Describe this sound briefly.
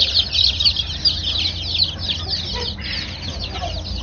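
A large brood of chicken chicks peeping nonstop, a dense chorus of quick high falling chirps, with a few lower clucking calls mixed in now and then.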